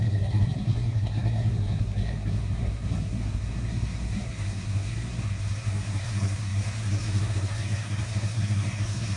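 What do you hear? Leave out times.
Buick 455 V8 with big-port heads, an Edelbrock Performer intake and a large Crower cam, idling steadily through its exhaust.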